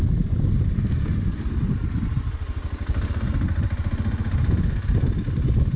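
BMW 650 GS adventure motorcycle's engine running, a steady low rumble with a brief dip in level partway through.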